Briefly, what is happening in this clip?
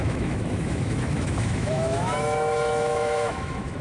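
Ww class steam locomotive No. 644 hauling a train, heard from the open balcony of a carriage behind it: a steady rumble of the train running, with wind and rain noise.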